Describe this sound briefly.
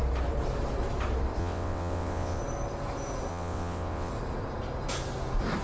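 Interior of a city transit bus: the low rumble of its engine and drivetrain fades as the bus slows to a stop at a station.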